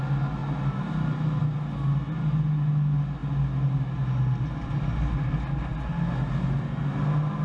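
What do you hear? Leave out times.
Chevrolet Camaro race car's V8 engine heard from inside the cabin, its revs rising and falling repeatedly under acceleration and lifts.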